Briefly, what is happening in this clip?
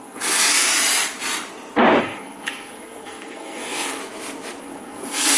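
Fatshark FPV goggles being handled on a foam mannequin head: plastic and strap rubbing and scraping against the foam in two stretches.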